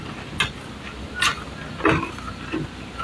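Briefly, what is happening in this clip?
Pigeon crop-feeding its squab on a slatted wooden cage floor: scattered soft clicks, taps and wing flutters, with a faint high squeaking now and then.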